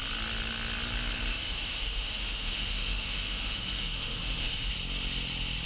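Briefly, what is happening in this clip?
Yamaha dirt bike engine running under load.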